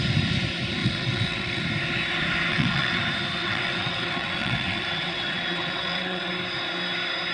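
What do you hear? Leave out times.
Distant diesel locomotive running, with a steady high-pitched whistle over a low rumble.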